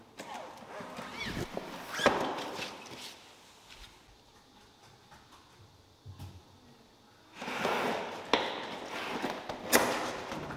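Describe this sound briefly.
A plastic folding cart being loaded with camping-shower gear: a series of knocks and thuds as the pieces go into the crate.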